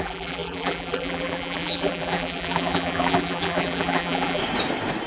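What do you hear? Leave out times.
Subway train running.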